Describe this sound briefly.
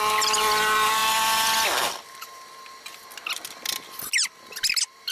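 A power drill spinning a socket to run the bolt off a push mower's blade.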